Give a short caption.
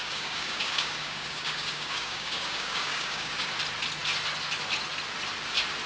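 Scrap metal recycling line machinery running with a steady low hum, over a constant irregular clatter of small shredded metal pieces falling onto a steel discharge chute.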